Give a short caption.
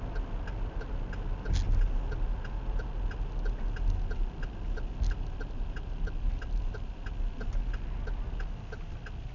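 Car cabin noise while driving: a steady low rumble of engine and tyres on the road, with a faint regular ticking over it.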